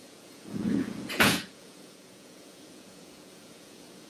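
A wooden desk drawer sliding and knocking once against its stop, a sharp knock about one and a half seconds in.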